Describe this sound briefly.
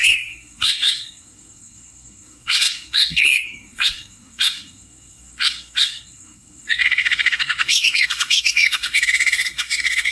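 Sooty-headed bulbul (kutilang) calling.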